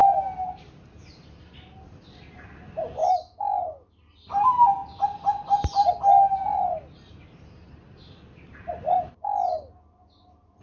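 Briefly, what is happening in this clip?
Zebra dove (perkutut Bangkok) singing.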